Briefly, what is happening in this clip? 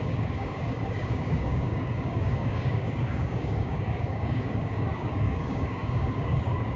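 MRT Putrajaya Line metro train running, heard from inside the carriage: a steady rumble of wheels on the rails with a thin, steady high whine over it.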